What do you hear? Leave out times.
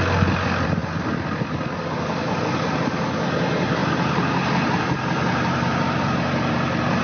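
1997 Ford F450's 7.3-litre V8 turbo diesel idling steadily.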